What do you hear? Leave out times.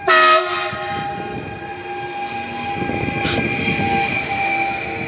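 PKP Intercity Stadler FLIRT electric multiple unit pulling away.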